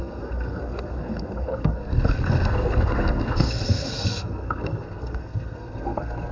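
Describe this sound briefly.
Scuba breathing heard underwater.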